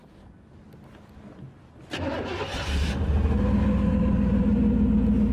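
1967 Chevrolet Camaro RS's 327 small-block V8, with headers and dual exhaust, starting about two seconds in: it catches with a short burst, then settles into a steady idle.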